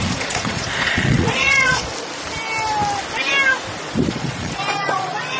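A cat meowing: several short rising-and-falling mews, roughly one a second, with a sharp click about half a second in.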